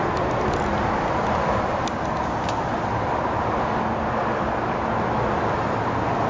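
Steady rush and low hum of motor traffic from a nearby highway, with a few faint clicks.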